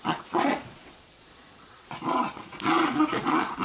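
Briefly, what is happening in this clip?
Small dogs, a Basenji among them, play-growling while they wrestle, in wavering runs of growls mixed with short scuffling clicks.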